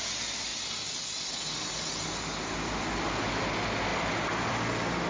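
PESA SA134 diesel railcar departing and passing close by, its diesel engine running with steady wheel and rail noise.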